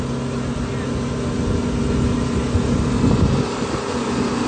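A running machine drones steadily at one constant pitch.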